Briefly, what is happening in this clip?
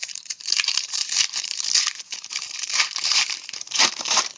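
Trading card pack wrappers crinkling and tearing in irregular bursts as 2018 Diamond Kings hobby packs are opened by hand.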